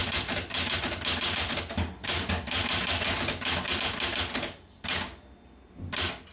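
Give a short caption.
Erika manual portable typewriter.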